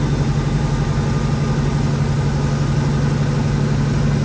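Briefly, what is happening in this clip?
Semi truck's diesel engine running steadily with a low, even drone, heard from inside the cab.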